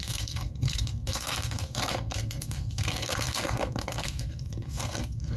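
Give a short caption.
Foil wrapper of a 2020 Panini Playbook football card pack being torn open at its crimped seal and crinkled as the cards are slid out.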